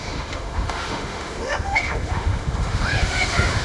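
Wind noise on the microphone over small waves lapping at a sandy shoreline.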